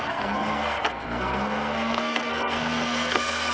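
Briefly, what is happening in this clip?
A motor running at a steady pitch.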